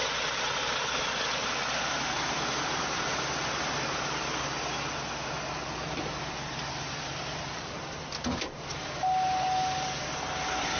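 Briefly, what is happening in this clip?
Steady motor-vehicle noise, broken by a few sharp knocks.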